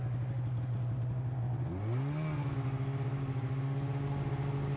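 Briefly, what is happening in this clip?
Snowmobile engine running at low speed, its pitch rising and falling gently with the throttle.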